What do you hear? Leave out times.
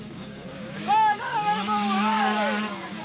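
Several 65 cc two-stroke motocross bikes racing, their engines revving up and dropping back over and over in rising and falling whines.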